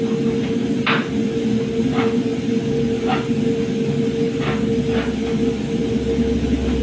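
A steady hiss and low hum come from the lit gas stove, where a pressure cooker and a pan are on the burners. Over it are a few short knocks and rustles from hands tearing bread into crumbs on the counter, the sharpest about a second in.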